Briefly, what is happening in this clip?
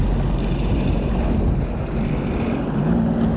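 Jet ski engine running steadily with a low hum, over water rushing past the hull and wind on the microphone.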